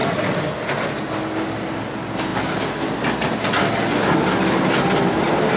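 Mini excavator running, its engine and hydraulics giving a steady hum under irregular knocks and clatter, getting louder in the second half.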